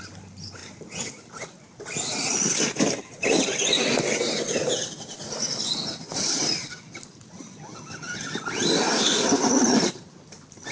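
Axial Wraith RC rock crawler's electric motor and geared drivetrain whining under throttle in several bursts of a few seconds, with tires scrabbling on rock and wet ground as it climbs. A rubbing noise runs with it that the driver cannot place at the front or the rear.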